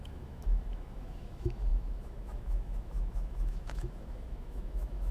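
Pencil scratching across sketchbook paper while drawing, with a few faint clicks.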